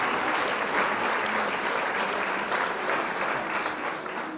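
Pot of rice and kidney beans boiling in broth, a steady dense crackling bubble that dies down near the end.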